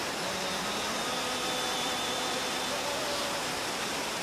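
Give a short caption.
Tirathgarh waterfall's water rushing and pouring over the rocks, a steady roar that doesn't change.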